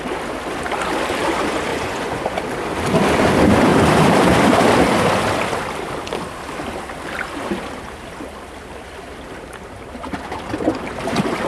南濱公園, Hualien City - Rocks and waves
sound of the waves
Zoom H2n MS+XY
29 August, ~06:00